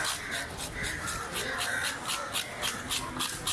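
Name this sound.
fish scaling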